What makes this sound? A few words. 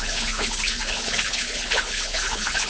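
fountain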